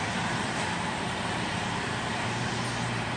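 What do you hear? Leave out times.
Steady low hum with an even hiss, unchanging throughout: the room tone of running electrical equipment.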